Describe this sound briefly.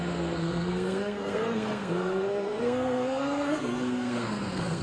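Kawasaki motorcycle engine under hard riding, heard from on the bike. The engine pitch holds steady, climbs.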